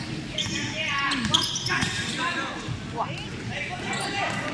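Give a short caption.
Basketball being dribbled on a hard court amid players' and spectators' voices calling out, in a large open hall.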